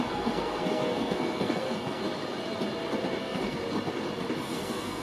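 Class 390 Pendolino electric train running past on the rails, a steady wheel-on-rail rumble.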